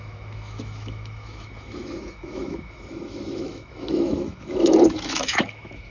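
A small die-cast toy car with paint-covered wheels is rolled back and forth over paper in a run of short scraping strokes. About four and a half seconds in comes a louder splash-like burst as a toy goes into a tub of water.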